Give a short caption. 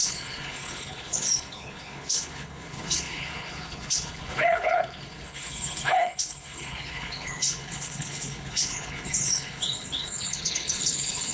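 Caged yellow-faced grassquits (tomeguín de la tierra) chirping.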